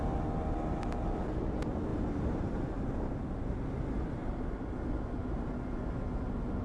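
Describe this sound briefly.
KTM 390 Duke (third generation) single-cylinder engine pulling in fifth gear.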